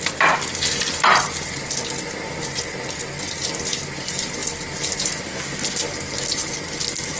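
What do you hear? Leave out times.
Hands tearing off and rolling raw minced-meat köfte mixture, a soft wet squishing, with a few sharp pats of the meat.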